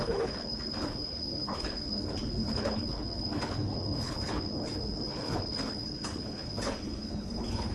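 Windmill machinery running: a steady rumble with irregular knocks and clacks from the turning gearing and millstones.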